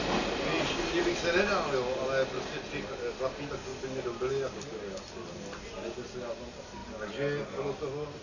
Restaurant at the railway station Bubeneč
When you get off from the train in the railway station in Bubeneč, you have to pass around classic Nádražka pub with small garden. It is very popular not only for passengers waiting for the train because of very small prices. Pubs called Nádražka like this one, became certain local colour of small railway station in all over the Prague. Passenger and goods trains constantly passing around, create forced pauses in never ending conversations of local barflies. Just innkeeper never calm down.